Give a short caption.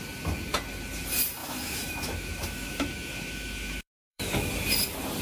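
Automatic optimizing cross-cut saw for timber running: a steady machine drone with a high whine, broken by irregular sharp clacks and short hisses from its pneumatic clamps and saw as boards are cut.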